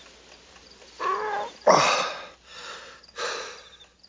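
A person breathing hard in a few heavy, gasping breaths, with a short moan about a second in, as on waking from a bad dream.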